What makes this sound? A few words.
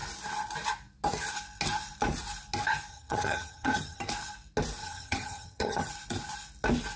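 stirring spices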